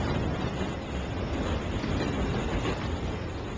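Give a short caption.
Freight train of autorack cars rolling past close by: steady wheel-and-rail rumble with an occasional click from the wheels.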